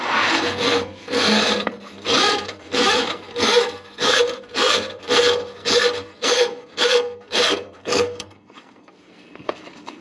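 Drain auger cable rasping back and forth inside a kitchen sink drain line, in regular strokes about two a second, as it is worked against a grease clog; the strokes stop near the end.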